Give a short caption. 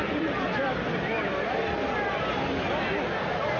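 Arena crowd noise: many voices chattering and calling out at once, a steady babble.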